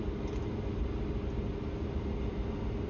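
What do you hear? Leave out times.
Steady low rumble of a DB Class 628 diesel multiple unit under way, heard inside the passenger saloon: underfloor diesel engine and wheels on track, with a steady hum over it and a few faint ticks.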